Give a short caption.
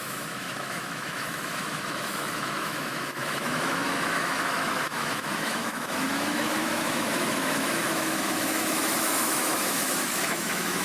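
Off-road 4x4 engine revving up and down under load as the vehicle works over rough ground, its pitch repeatedly rising and falling.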